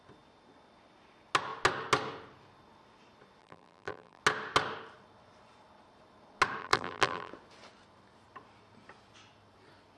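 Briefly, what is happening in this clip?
Hammer tapping a wood chisel, chopping out a notch in a wooden piece a little at a time.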